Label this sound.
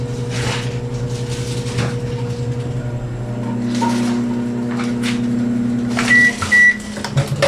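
microwave oven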